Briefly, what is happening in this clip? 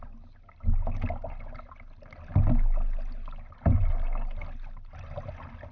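Water lapping and splashing against a kayak's hull right beside the camera as the kayak moves along.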